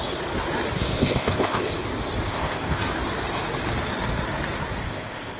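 Wind buffeting the phone's microphone, a steady rushing rumble over outdoor street noise, with faint voices about one and a half seconds in.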